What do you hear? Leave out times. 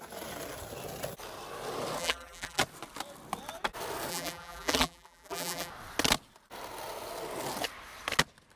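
Skateboard wheels rolling on concrete and paving, broken by a series of sharp clacks as the board's tail pops and the board slaps down on landings.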